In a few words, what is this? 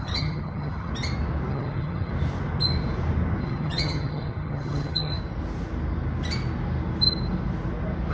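finch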